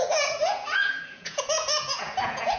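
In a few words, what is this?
baby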